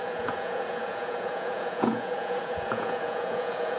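Cecotec Mambo kitchen robot running with a steady electric hum, with a few light knocks, the clearest about two seconds in.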